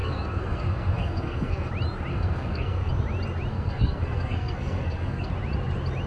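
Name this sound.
animal calls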